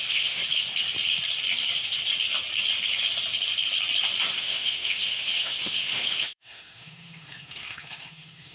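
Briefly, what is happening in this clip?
Fish pieces frying in hot oil in an iron wok: a steady hissing sizzle.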